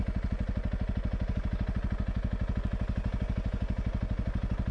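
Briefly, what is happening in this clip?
Motorcycle engine running steadily at low revs with an even pulsing beat, the bike rolling slowly.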